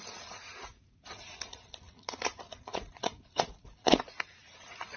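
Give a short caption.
Bubble wrap and packing tape crinkling and tearing as a parcel is slit open with a utility knife.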